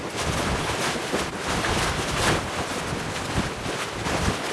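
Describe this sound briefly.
Wind buffeting the microphone in uneven gusts over a choppy sea, with waves washing beneath it.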